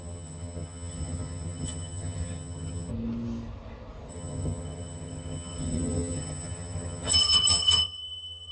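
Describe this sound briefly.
A W-class tram running along the track with a steady low rumble and rattle.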